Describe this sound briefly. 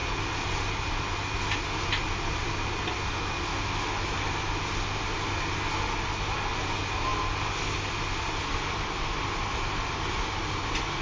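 Steady hum of the circulation pump in a Laddomat 21 charging unit, running as it circulates water from a wood stove, with a faint high whine over a low hum.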